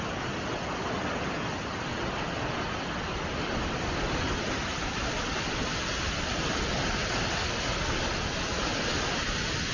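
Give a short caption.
Wapama Falls' cascades rushing over granite boulders: a loud, steady rush of whitewater.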